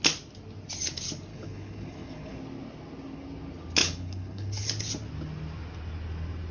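Spring-loaded desoldering pump (solder sucker) firing twice, about four seconds apart, each a sharp snap. Each snap is followed by a short scratchy rattle from the pump being handled.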